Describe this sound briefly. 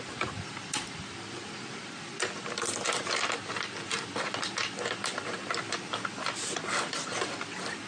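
Small wooden blocks and triangular wooden pieces clacking and knocking against each other and a wooden bench top as they are picked up and set down, in irregular bunches of quick clicks.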